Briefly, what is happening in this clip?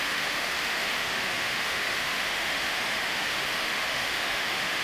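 Waterfall on the Genesee River: a heavy, steady rush of water pouring over the falls into the gorge.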